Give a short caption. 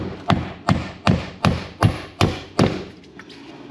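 Claw hammer driving nails through the metal ceiling molding into the wooden backer board.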